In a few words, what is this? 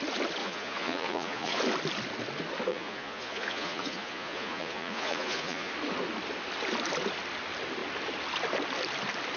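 paddling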